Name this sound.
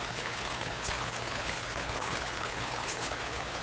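ambient noise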